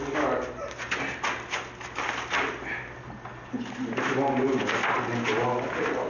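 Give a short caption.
Indistinct voices talking, too unclear to make out.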